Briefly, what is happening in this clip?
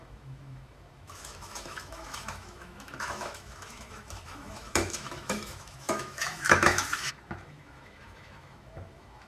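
Utensil clinking and scraping against a pan as a thick red wine gravy is stirred.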